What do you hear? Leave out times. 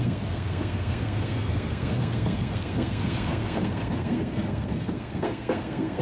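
Train running along the track, heard from on board: a steady rumble with wheels clicking over rail joints and points.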